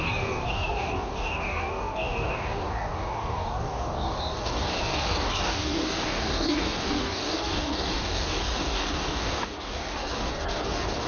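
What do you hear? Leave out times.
A songbird singing a run of short, repeated chirping phrases in the woods.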